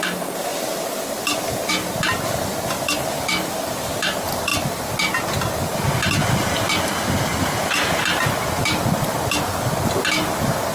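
Maple sap dripping from metal spiles into nearly empty aluminum sap pails: sharp metallic plinks at uneven intervals, about two a second, the sign of the sap running well.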